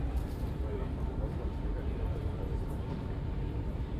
Alexanderplatz - Escalator
Escalator at Berlin Alexanderplatz. Aporee Workshop CTM.